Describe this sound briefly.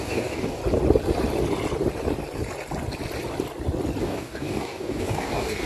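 Wind gusting against the microphone, rising and falling, with waves lapping on the shore.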